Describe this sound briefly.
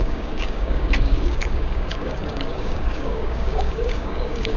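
A hand squishing and mixing wet rice with potato curry on a steel plate: soft wet squelches and small clicks over a steady low rumble.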